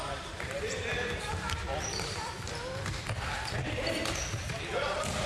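Live sound of an indoor futsal game echoing in a large sports hall: players' voices shouting, with sharp knocks of the ball being kicked and bouncing on the hard court floor. The sound cuts in abruptly at the start.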